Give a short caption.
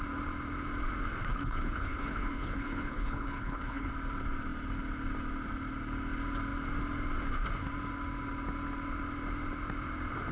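BMW R1150GS Adventure's boxer twin engine running steadily at a constant pace on a loose gravel track, under low rumble and wind noise.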